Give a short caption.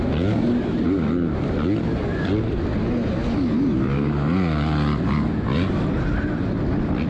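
Dirt bikes racing on an arenacross track, heard on board from the rider's helmet camera, their pitch rising and falling again and again as they rev through the turns.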